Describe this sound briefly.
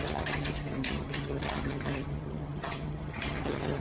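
A gauze pad and its paper wrapper being handled and folded by hand, with irregular crinkles and clicks over a low steady hum.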